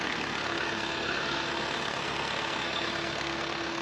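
Vintage McCormick diesel tractor engine running steadily as the tractor drives slowly past, with other old tractor engines running behind it.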